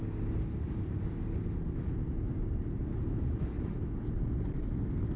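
Honda Transalp twin-cylinder engine running steadily under way, a continuous low hum mixed with wind rush.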